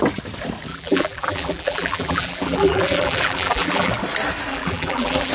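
Nylon gill net being paid out by hand over a small boat's rail, with irregular rustles and knocks as the mesh and its weights drag over the gunwale.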